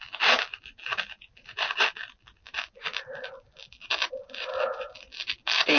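Handheld spirit box radio sweeping through stations: a rapid string of choppy bursts of static and clipped radio fragments, each a fraction of a second long, with brief gaps between them.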